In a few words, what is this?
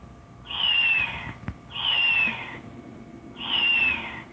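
toy speaker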